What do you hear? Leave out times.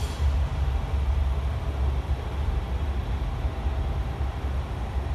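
KiHa 185 series diesel railcar moving through a station platform, its diesel engine running with a steady low rumble.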